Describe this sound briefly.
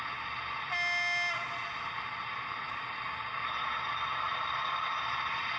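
DCC sound decoder in a ROCO HO-scale Ontario Northland Northlander (ex-TEE) model train playing engine sound through its small speaker.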